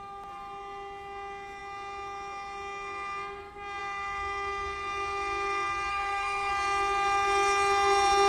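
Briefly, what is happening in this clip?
WAG-7 electric locomotive's horn sounding one long, steady blast that grows louder as the train approaches.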